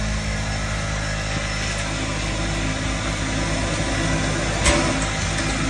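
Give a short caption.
Frisco 1630, a 2-10-0 steam locomotive, standing at rest: a steady low hum over a constant hiss.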